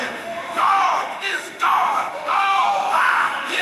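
A preacher shouting in long, sliding cries, with the congregation calling out along with him.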